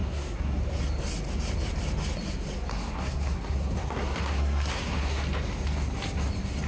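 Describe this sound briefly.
Kitchen knife scraping and scoring through the spiky rind of a jackfruit, a run of faint rasping strokes as the blade is worked around the fruit.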